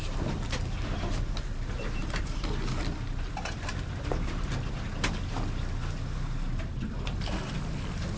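Boat motor running steadily at trolling speed, a low rumble, with a few sharp clicks over it.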